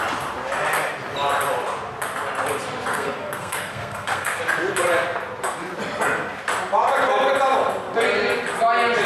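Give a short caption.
Table tennis rallies: the ball clicking rapidly back and forth off the paddles and a Joola table, with short breaks between points.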